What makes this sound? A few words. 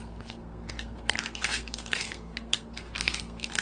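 plastic bag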